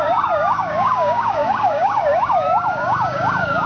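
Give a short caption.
Sirens of several fire trucks passing in a convoy.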